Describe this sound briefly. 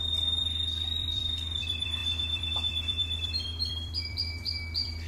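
Canary singing: long held whistled notes.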